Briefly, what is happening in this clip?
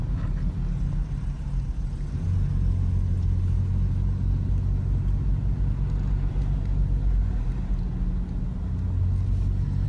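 Low engine rumble from inside a car creeping in stop-and-go traffic, the drone shifting up and down in strength a few times as the car moves on and slows.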